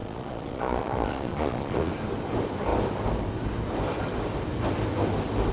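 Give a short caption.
Electric commuter trains running into the station: a Fukuoka City Subway train rumbling and clattering over the rails, with wheel squeal.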